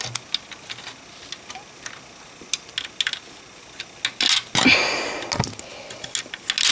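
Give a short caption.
Plastic Lego bricks of a built Pizza Planet truck clicking and clattering as it is handled.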